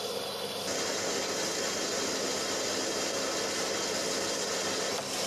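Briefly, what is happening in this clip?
A few light clicks and knocks of handling.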